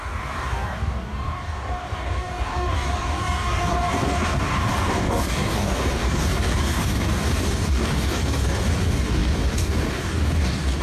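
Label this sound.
freight train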